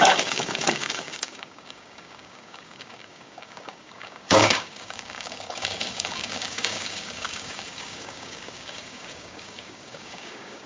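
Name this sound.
gunshot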